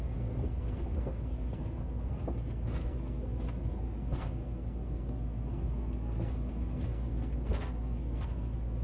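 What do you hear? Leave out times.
Heavy truck's diesel engine and road noise heard from inside the cab while cruising: a continuous low rumble with a steady hum and a few brief sharp clicks or rattles.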